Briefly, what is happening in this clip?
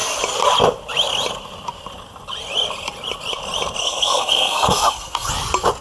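Arrma Big Rock V3 electric RC truck driving on a dirt bash track, its motor whining in short rising revs as it is throttled. Several sharp knocks of the truck landing and hitting the dirt.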